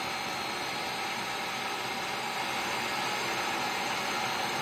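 Deckel milling machine running and milling a long metal drill blank with an end mill, a steady, even hiss with no pauses; the hiss of the air-mist coolant nozzle at the cutter is part of it.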